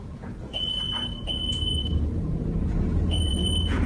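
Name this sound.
elevator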